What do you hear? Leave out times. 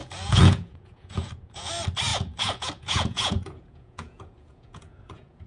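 Cordless drill-driver run in short trigger bursts, driving inch-and-a-quarter screws into a cargo trailer's window frame ring; each burst is a quick whine that rises and falls.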